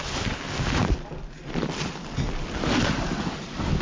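Plastic bags and plastic wrapping crinkling and rustling as hands rummage through them, in two louder swells about a second in and about three seconds in.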